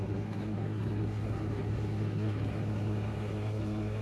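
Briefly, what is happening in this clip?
John Deere 5310 tractor's three-cylinder diesel engine running steadily under load, driving a rotavator that mulches banana leaves into the soil. It holds an even, unchanging hum throughout.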